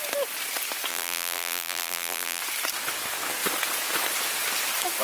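Steady rain falling, with a dense patter of small drop ticks. A brief faint voice is heard about four and a half seconds in.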